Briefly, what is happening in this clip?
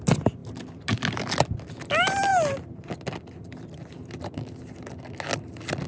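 Plastic packaging being torn open and crinkled by hand.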